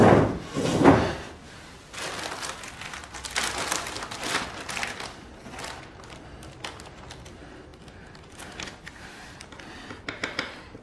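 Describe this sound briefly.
Foley performance: a clear plastic bag crinkled and handled, with small scrapes and ticks of a little blade against a table surface.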